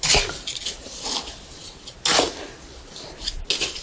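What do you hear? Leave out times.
Chopsticks stirring through slushy shaved ice in a bowl of cold soy-milk noodle soup, kongguksu, with a series of irregular clicks and scrapes against the bowl.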